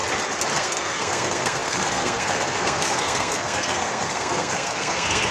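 Heavy rain falling steadily, an even, dense hiss that holds at the same level throughout.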